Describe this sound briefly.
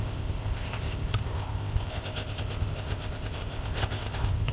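Steel nib of a TWSBI ECO fountain pen scratching faintly across smooth Clairefontaine paper as cursive is written, in runs of short soft scrapes. A low steady hum lies underneath.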